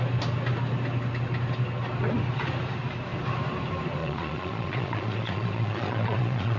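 Steady low hum throughout, with a few faint clicks as fingers press the power button and plastic top of an Epson printer that is not powering on.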